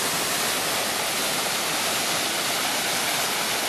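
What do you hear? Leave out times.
Mountain stream cascading over boulders: a steady, unbroken rush of water.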